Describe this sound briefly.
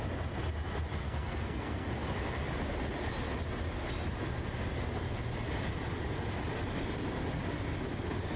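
A long freight train of covered hoppers, coal gondolas and refrigerated boxcars rolling past close by: a steady, loud noise of steel wheels on the rails, with scattered clicks of wheels over rail joints.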